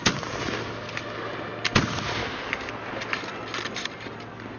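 Two black-powder shots from flintlock Baker rifles, one just after the start and the second about 1.7 s later, each with a long echoing tail. Lighter clicks and knocks come in between and after.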